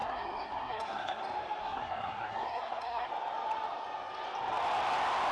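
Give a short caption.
Live gym sound from a high school basketball game: a basketball dribbling on a hardwood court under steady crowd chatter.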